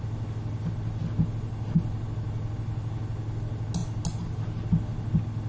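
Computer mouse clicking: two clicks close together about three and a half seconds in and one more near the end, over a low steady hum. A few short soft thumps, the sharpest about one and a half seconds in, are the loudest sounds.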